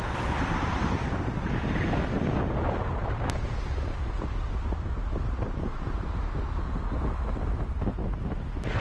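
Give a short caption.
Wind buffeting a camera mounted on the outside of a moving car, over the car's road noise: a loud, steady rush.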